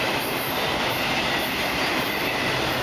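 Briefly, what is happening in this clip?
Empty autorack freight cars rolling past close by: a steady rumble and clatter of wheels on rail.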